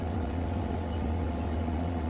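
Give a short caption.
Farm tractor engine running steadily as it drives across the field, picked up close from the hood near the exhaust stack.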